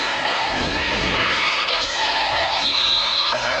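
A basketball bouncing on a hardwood gym floor during a free throw, over the noise and voices of a crowd in the gym.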